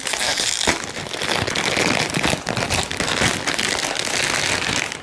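A packaged croissant's crinkly plastic wrapper being pulled open and crumpled by hand: a dense run of sharp crackles, with a louder snap about half a second in.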